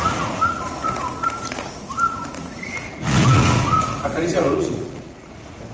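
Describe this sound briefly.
Soft whistled notes.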